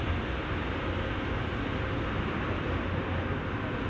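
Massey Ferguson tractor's diesel engine running hard and steady under heavy load as it drags a weighted pulling sled along the track.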